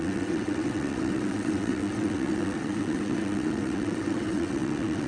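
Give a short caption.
Hamworthy Wessex Modumax Mk3 gas boiler module running: a steady hum with two low tones over a hiss from its combustion fan and burner, while its output is being set towards full (high) fire.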